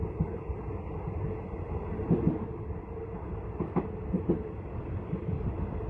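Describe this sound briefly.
Passenger train running along the track, heard from on board: a steady rumble of wheels on rail with irregular sharp clacks as the wheels cross rail joints.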